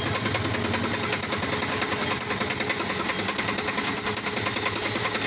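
Kumar piston pump, belt-driven by an electric motor, running with a steady, rapid, even knocking. It is an abnormal pump noise that could come from an oil problem, a belt problem, loose bolts or a wrong pressure setting.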